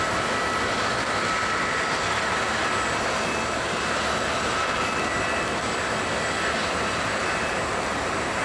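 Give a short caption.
Jet aircraft engines running steadily on the apron.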